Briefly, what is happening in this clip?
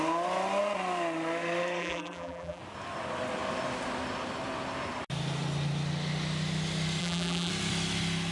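A Ferrari's engine revving as the car pulls away.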